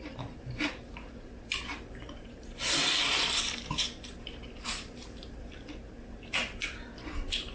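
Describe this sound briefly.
Crawfish being eaten: scattered cracks and clicks of the shells being broken and peeled, with chewing.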